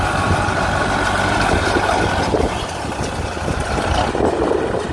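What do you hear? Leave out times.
Kubota M6040 tractor's diesel engine running steadily while it pulls a working round baler through rice straw.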